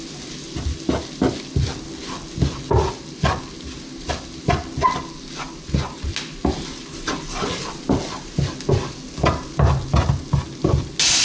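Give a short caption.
A spoon knocking and scraping against a frying pan in quick, irregular clicks as flour is stirred into the pasta.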